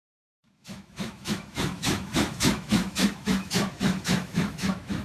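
Steam locomotive working, its exhaust chuffing in even beats about three a second, starting abruptly about half a second in.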